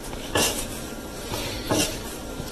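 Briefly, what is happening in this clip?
Wooden spatula scraping sticky risen bread dough off the sides of a mixing bowl.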